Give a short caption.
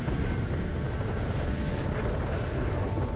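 Snowmobile running steadily at high cruising speed, close to 60 mph, a continuous engine and wind noise with no change in pace.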